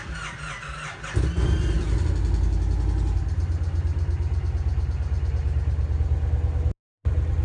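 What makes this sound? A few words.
motorcycle engine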